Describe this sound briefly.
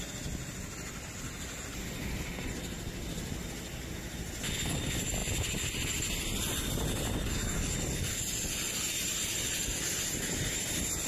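Aircraft engines running on an airport apron.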